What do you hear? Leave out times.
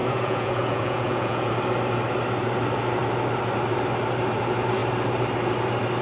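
Steady drone of a running motor with a low hum, unchanging throughout, with a few faint light ticks.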